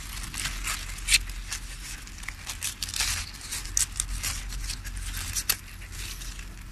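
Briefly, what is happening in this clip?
Johnson grass leaves rustling and crackling as hands bend, twist and tear a leaf to knot it around a bundle of stems, with many sharp irregular crackles.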